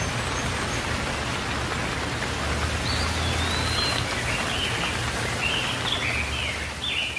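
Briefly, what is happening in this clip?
Steady rain falling, with drops ticking on surfaces.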